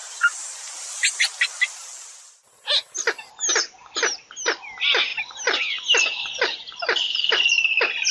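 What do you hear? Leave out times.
Purple swamphen calling.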